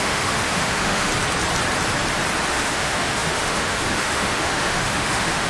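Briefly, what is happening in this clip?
Steady rain falling: an even, unbroken hiss of rainfall.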